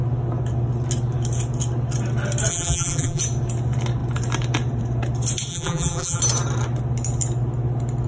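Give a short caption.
Stainless-steel measuring spoons on a ring jangling and clinking against a ceramic bowl and spice jars.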